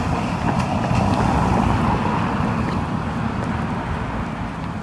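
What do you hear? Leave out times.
A car passing on a wet road, its tyres hissing on the wet asphalt.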